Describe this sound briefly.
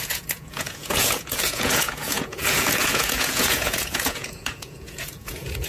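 A plastic courier mailer torn open and its packaging handled: stop-start crinkling of plastic bags and paper, with a few sharp clicks.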